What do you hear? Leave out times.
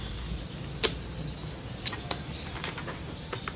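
Handling noises of a full-face motorcycle helmet being pulled on: scattered clicks and knocks of the shell and visor.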